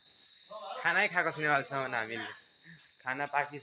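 Crickets trilling steadily in the background, an unbroken high-pitched tone, under a man talking.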